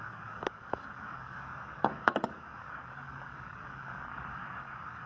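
A few light clicks and taps as a small tinted glass sample is handled and slid into the slot of a handheld solar transmission meter, one about half a second in and a quick cluster about two seconds in, over a steady room hiss.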